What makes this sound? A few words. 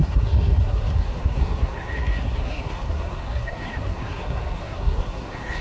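rumble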